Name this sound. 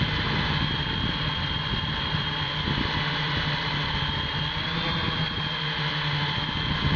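drone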